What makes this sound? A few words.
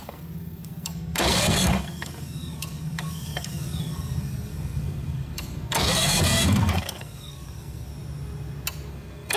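outboard motor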